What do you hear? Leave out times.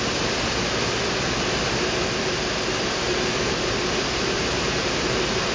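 SKP PR 5000 VG marquee-fabric washing machine running: a steady, even rush of noise with a constant hum and a faint high whine.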